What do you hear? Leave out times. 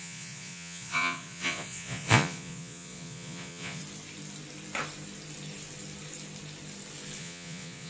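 Banana fritter and banana spring roll frying in oil in a nonstick pan, a steady sizzle.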